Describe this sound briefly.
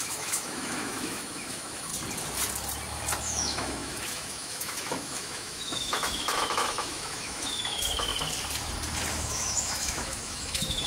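Wild forest-clearing ambience.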